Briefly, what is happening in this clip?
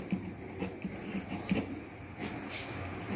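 Cricket chirping.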